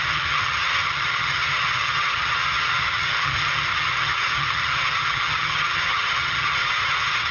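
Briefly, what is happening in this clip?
Pipistrel Virus ultralight in cruise flight: a steady rush of wind over the microphone, with the low, even drone of the engine and propeller underneath.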